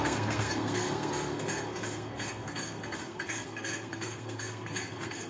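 Valve being lapped by hand against its seat in a small air-cooled single-cylinder head: a rhythmic gritty metal-on-metal scraping and clicking, a few strokes a second, over a low steady hum.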